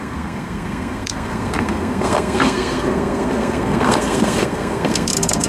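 A few faint, short clicks and handling noises, about a second or more apart, from an iPod being handled, over a steady low background noise.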